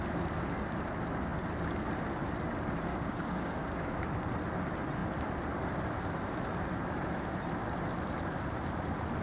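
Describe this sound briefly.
Steady rumble of a small gravel-carrier cargo ship's diesel engine as the ship passes close, under way at an even pace.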